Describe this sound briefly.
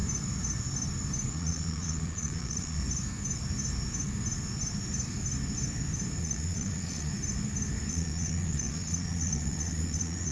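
Crickets chirping in a steady, evenly pulsing high trill over a low, steady background rumble.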